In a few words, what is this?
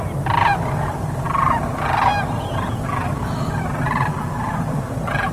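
sandhill crane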